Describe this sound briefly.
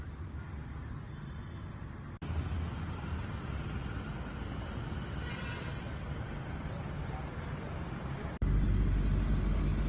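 Outdoor street ambience: a steady low rumble of road traffic.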